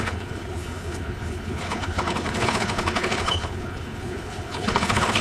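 Electric sewing machine stitching hand-spun yarn down onto fabric (couching), its needle running in a rapid, even patter, with louder spells around two seconds in and near the end.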